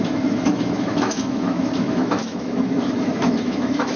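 Dough sheeter running: a steady motor hum with irregular clacks and knocks from the machine.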